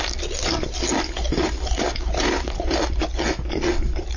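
A thick potato chip bitten with a loud crack at the start, then chewed with repeated crunching, about two to three crunches a second.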